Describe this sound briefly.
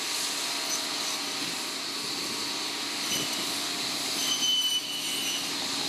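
Tractor-mounted McConnel boom saw with circular blades spinning at speed and cutting through hedgerow branches, a steady high whine and rasp over the tractor's engine, with brief louder bursts several times as the blades bite into wood.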